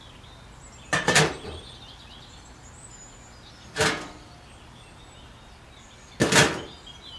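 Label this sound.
knocks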